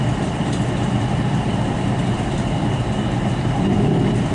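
A steady low rumbling hum with no distinct knocks or clicks.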